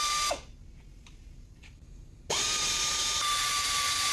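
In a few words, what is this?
air wrench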